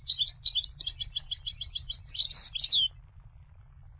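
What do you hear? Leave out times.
European goldfinch singing.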